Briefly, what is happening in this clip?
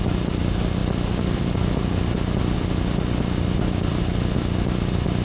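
Steady low electrical hum and hiss of an old analogue camcorder recording, with faint irregular clicks and crackles scattered throughout.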